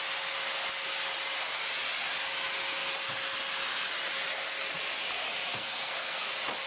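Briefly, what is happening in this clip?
Vacuum cleaner running steadily as its nozzle is pushed over a carpet: a constant rushing hiss with a motor whine held at one pitch.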